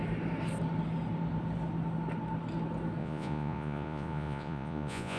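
Steady mechanical hum with a low tone that drops out about four and a half seconds in, and a few short knocks and rustles near the end.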